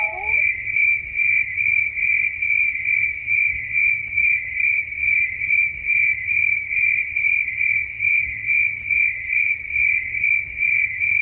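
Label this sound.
crickets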